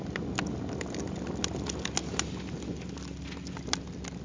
Buryanek State Recreation Area - Camp Fire
Recording of a camp fire at the campground in the Burynanek State Recreation area.